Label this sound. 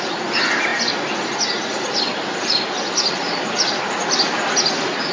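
bird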